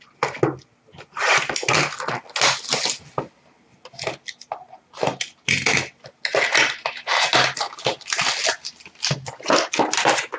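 Packaging being torn and crinkled in the hands as a trading card box is unwrapped and the foil pack inside ripped open: crackling, rustling tearing in irregular bursts with short pauses.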